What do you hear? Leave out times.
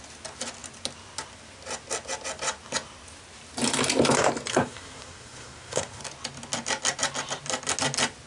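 Hand work on sandpaper: irregular scraping and rubbing on the abrasive paper, with scattered clicks and knocks of tools and wood pieces being handled.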